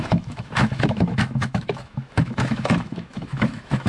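Frozen chunks of bait meat tipped from a plastic bucket, knocking into wooden trap boxes in a quick, irregular run of hard knocks.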